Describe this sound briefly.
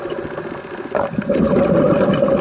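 Scuba diver breathing through a regulator underwater.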